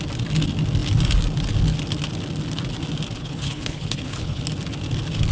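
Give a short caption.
Dacia Duster 1.3 TCe 4x4 driving on the road: a steady low rumble of engine and tyres under a hiss, with scattered light ticks.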